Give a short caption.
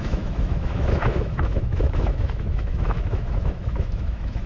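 Wind buffeting the camera microphone on a fast mountain-bike descent, a heavy steady rumble. Under it, knobby tyres roll over packed dirt and the bike rattles and knocks over bumps.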